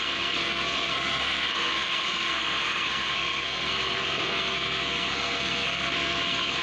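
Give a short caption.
Sawmill band saw ripping a rubberwood plank lengthwise. The blade cuts with a loud, steady hiss over the even hum of the running machine.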